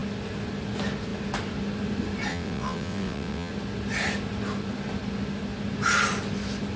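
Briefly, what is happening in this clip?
A man breathing hard and panting, out of breath from burpees.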